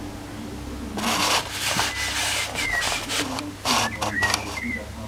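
Paper rustling as a paperback journal is opened and its pages handled and turned, in several short bursts from about a second in. A few faint, short high chirps sound in the background.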